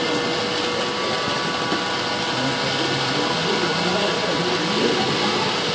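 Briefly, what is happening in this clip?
Steady whirring hum of HO-scale model trains running on a large layout, with faint voices in the background.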